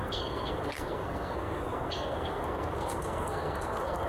вулиця Шмідта, місто Костянтинівка, Donetsk Oblast, Украина - Животные в промзоне
Лай собак и другие интершумы
Звук:
Zoom H2n
Donetsk Oblast, Ukraine, 18 October